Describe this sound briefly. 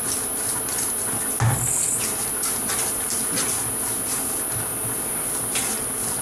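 Hands kneading and pressing oiled spinach dough on a wooden board.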